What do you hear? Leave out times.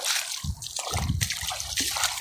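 Shallow water rippling and splashing over stones in a stony riverbed as someone wades barefoot through it, with irregular low splashing thumps from the steps.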